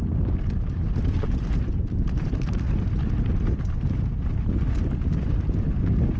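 Heavy wind buffeting the microphone of a camera on a mountain bike descending a rocky, gravelly slope, with scattered clicks and rattles from the tyres and bike over loose stones.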